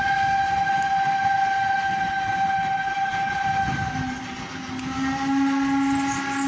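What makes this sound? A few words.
steam whistle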